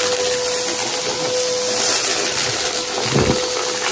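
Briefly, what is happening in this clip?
Aeroswift vacuum cleaner running with a steady motor hum, crackling and rattling as it sucks up a dry crunchy debris mix, with a couple of louder knocks.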